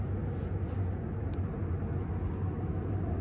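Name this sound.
airplane cabin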